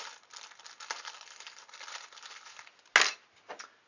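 Small clear plastic bag holding metal hardware crinkling and clinking as it is handled, then one sharp clack about three seconds in.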